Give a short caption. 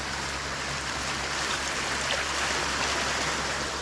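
Steady rushing of moving water, with a low steady hum beneath it.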